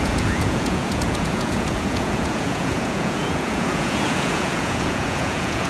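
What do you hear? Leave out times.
Small surf breaking and washing up a sandy beach: a steady, even rush of waves, with some wind on the microphone.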